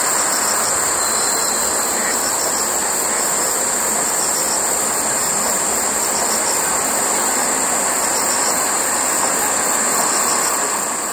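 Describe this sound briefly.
Crickets in lakeside grass trilling in a steady, high-pitched chorus over a soft even background hiss.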